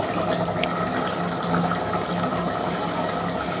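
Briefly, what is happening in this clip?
Lidded pot of beef, potatoes and mung dal boiling in hot water: a steady hiss with faint bubbling and small ticks, as the meat, potatoes and dal cook through.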